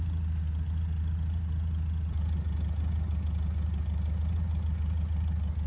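1972 Volkswagen Beetle's air-cooled flat-four engine idling steadily, its ignition timing freshly set.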